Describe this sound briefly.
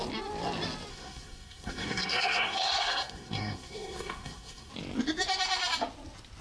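Goats bleating repeatedly, three loud, wavering bleats and fainter ones between them.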